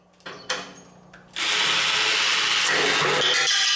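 Battery-powered Kobalt toy reciprocating saw starting up about one and a half seconds in and running steadily as its plastic blade works against a block of wood, after a couple of short clicks.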